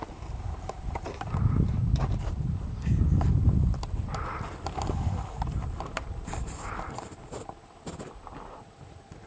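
Gusts of wind rumbling on the camera's microphone, with scattered sharp clicks and faint voices in the background.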